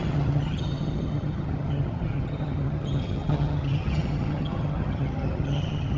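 Indoor volleyball rally on a wooden court: sneakers squeaking on the floor in short high chirps and the ball being struck by hand, over a steady low rumble of the hall.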